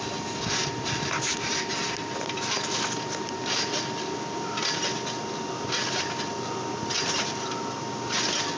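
A trampoline's springs and mat under repeated bouncing: faint, short creaking swishes about once a second, with one sharper click about two seconds in.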